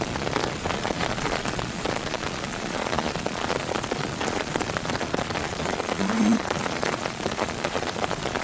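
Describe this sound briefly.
Steady hiss of water and rain around a rocky mountain stream starting to rise in a flash flood after a heavy thunderstorm.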